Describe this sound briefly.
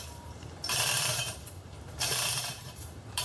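Manual chain hoist being hand-pulled to lift an engine.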